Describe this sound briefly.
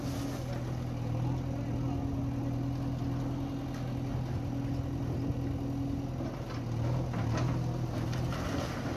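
A JCB backhoe loader's diesel engine running steadily while its arm knocks down brick and concrete walls.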